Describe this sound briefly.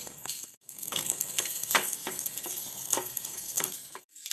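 Cashews and raisins frying in hot ghee in a small metal pan and stirred with a metal spoon.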